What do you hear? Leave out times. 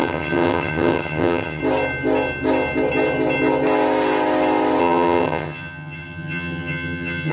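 Diesel freight locomotive's air horn sounding a chord in a series of long blasts with short gaps, over the low drone of the locomotive's diesel engine.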